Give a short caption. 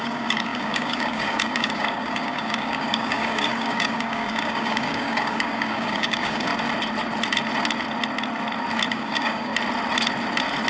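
Cabin noise inside an off-road rally car driving on a dirt track. The engine runs steadily under constant rattling and clattering from the car's body and fittings over the rough surface.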